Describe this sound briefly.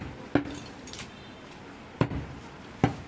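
Large butcher's knife chopping mutton on a wooden log block.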